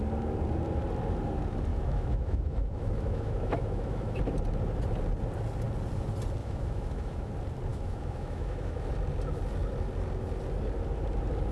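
Steady low engine and tyre rumble of a Land Rover Freelander 2 heard from inside the cabin as the car picks up speed to around 25 mph.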